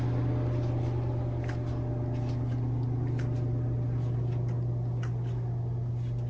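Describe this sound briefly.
Steady low hum of indoor room tone, with faint scattered clicks over it.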